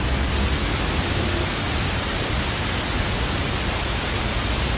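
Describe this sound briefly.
Steady hiss of background noise with a low hum underneath; no distinct snips of the nail nippers stand out.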